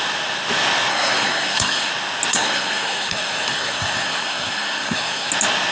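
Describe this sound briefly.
Scattered single clicks of a computer mouse, about a dozen, irregularly spaced over a steady background hiss.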